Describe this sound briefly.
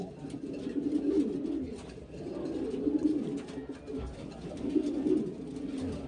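Many domestic pigeons cooing continuously, their calls overlapping into a steady chorus.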